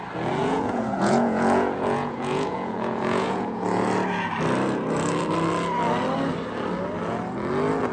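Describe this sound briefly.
A car's engine revving hard over and over, its pitch rising and falling again and again, with tyres spinning and squealing as the car does donuts.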